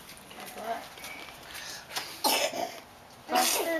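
A small child blowing hard through a bubble wand: two short, breathy, cough-like puffs, the second near the end. Faint toddler babble comes before them.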